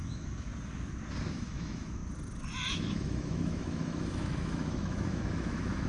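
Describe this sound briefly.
Cat purring steadily close up as it is stroked, a low continuous rumble.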